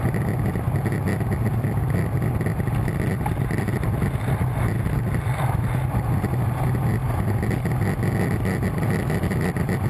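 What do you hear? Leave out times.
Steady wind noise rushing over the microphone of a camera mounted on a road bike descending at speed.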